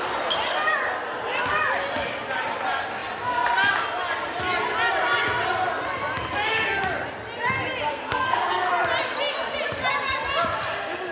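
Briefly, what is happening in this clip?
Basketball being dribbled and bounced on a hardwood gym floor during a game, over the steady voices of spectators and players, echoing in the large gym.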